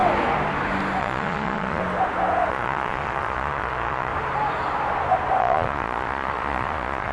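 Spotted dove cooing, a run of short coos repeated through several seconds over a steady background hiss.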